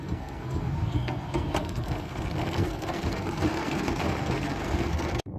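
Heavy rain falling on a car's roof and windscreen, heard from inside the car, with many sharp drop ticks over a steady low rumble of the car. The sound cuts off abruptly near the end.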